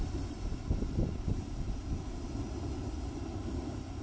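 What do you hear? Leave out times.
Lone Star Geyser erupting: a steady rushing of water and steam jetting from its cone, with wind buffeting the microphone.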